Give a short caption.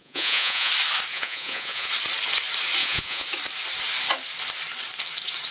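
Sliced onions sizzling in hot oil in a kadai for a dal tempering, stirred with a metal spatula that taps and scrapes the pan.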